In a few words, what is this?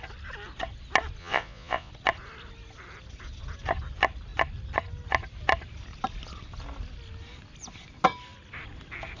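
tapping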